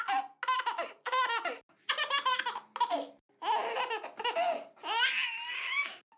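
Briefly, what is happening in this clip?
A baby laughing in quick, repeated bursts with short breaths between them.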